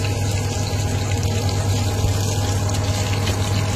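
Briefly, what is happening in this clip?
Pieces of red snapper frying in a pan of hot oil: a steady sizzle with fine crackling.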